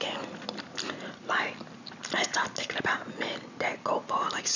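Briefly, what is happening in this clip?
Soft whispering close to the microphone, coming in short phrases and broken by many sharp clicks.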